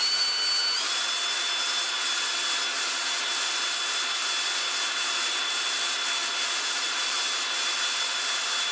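Cordless drill running continuously, turning the EZ-Set torsion spring winder to wind a garage door torsion spring. Its motor whine steps up in pitch about half a second in, then holds steady.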